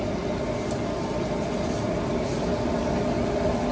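A steady mechanical hum with faint steady tones running through it.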